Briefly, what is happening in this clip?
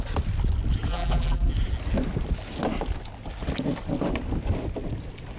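Wind rumbling on the microphone with scattered knocks and clicks from a kayak and fishing tackle while a hooked fish is being fought.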